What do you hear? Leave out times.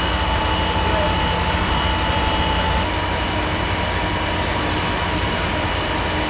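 Steady drone of fire appliances' engines and pumps running hard to supply the water jets.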